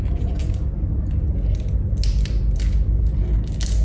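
Plastic wrapping on a pack of AA batteries being crinkled and torn open by hand: short rustling crackles, the loudest about two seconds in and near the end, over a steady low hum.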